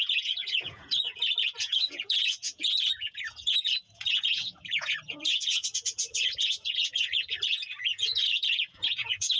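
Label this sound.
budgerigar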